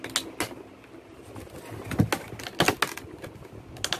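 Clear plastic clamshell packaging crackling and snapping as it is pried open, in irregular sharp clicks, the loudest about two seconds in.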